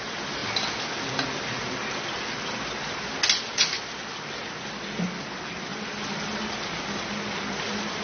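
Chicken and onions frying in a wok with soy sauce, a steady sizzle, while a spatula stirs them and knocks sharply against the pan twice about three and a half seconds in.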